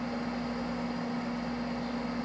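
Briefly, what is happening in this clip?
USB floppy drive spinning a 1.44 MB disk as it reads it: a steady low hum with an even hiss over it.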